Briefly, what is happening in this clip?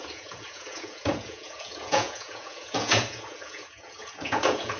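Kitchen tap running into a sink while dishes are washed by hand, with water splashing and several sharp clatters of dishes and a plastic basin.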